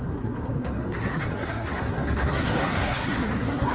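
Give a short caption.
Inside a Mercedes-Benz Citaro G articulated city bus under way: its engine runs steadily with a low hum, its note drifting up and down as the bus speeds up and slows.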